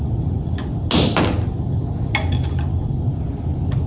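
A sharp, loud knock about a second in, a smaller knock right after, then a few lighter clicks, from a rotational-inertia demonstration rig as its rod with brass masses is set spinning by the torque wheel.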